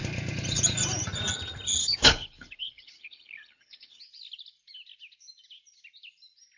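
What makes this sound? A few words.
machine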